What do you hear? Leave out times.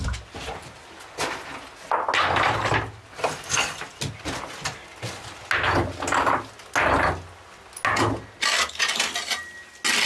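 Stones and broken concrete blocks clattering and clinking as rubble is moved and knocked with a hand tool, in a run of sharp, irregular knocks.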